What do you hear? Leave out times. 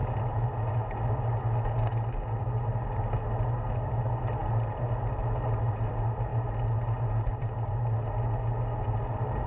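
Steady, loud rumble of wind and road vibration picked up by a handlebar-mounted GoPro Hero 4 on a moving bicycle, with most of the sound low and no clear events standing out.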